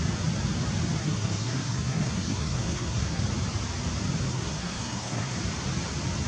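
Steady rushing noise with no distinct calls, footsteps or other events.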